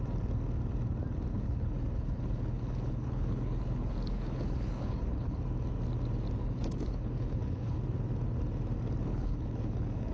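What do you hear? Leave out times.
Steady rush of wind on the microphone over a low, even engine hum while riding along a road.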